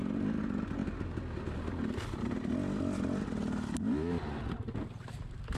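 Dirt bike engine revving up and down as it is ridden over rough woodland trail, with clattering from the bike. About four seconds in there is a sharp knock, then a quick rising rev, and the engine is a little quieter near the end.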